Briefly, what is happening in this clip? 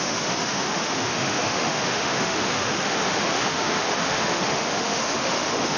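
Ocean surf washing onto a shallow sandy beach: a steady, even rush of small waves.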